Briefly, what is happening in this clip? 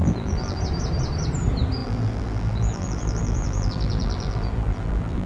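Small songbirds singing trills and quick runs of repeated notes over a steady low rumble.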